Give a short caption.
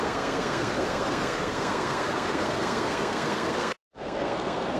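Fast mountain creek rushing over rocks and through riffles.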